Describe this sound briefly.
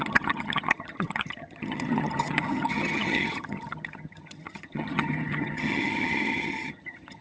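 Underwater breathing through a scuba regulator.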